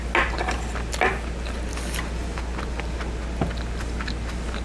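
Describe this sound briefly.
Eating sounds.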